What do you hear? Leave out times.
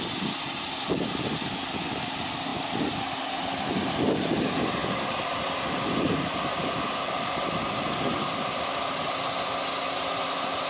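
Audi A4 2.0T turbocharged four-cylinder engine idling steadily.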